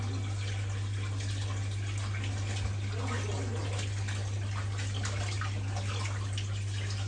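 Tap water running steadily into a kitchen sink while raw chicken is rinsed and handled under the stream, with a steady low hum underneath.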